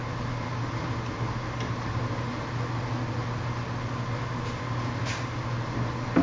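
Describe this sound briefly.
Plywood panels knocking against a plywood cabinet carcass as they are handled and fitted.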